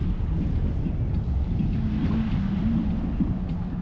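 Strong wind buffeting the microphone in a steady low rumble, over the wash of choppy high-tide sea water against a rocky seawall.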